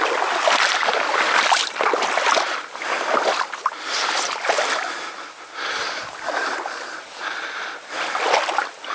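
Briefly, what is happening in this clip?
Footsteps wading through shallow marsh water.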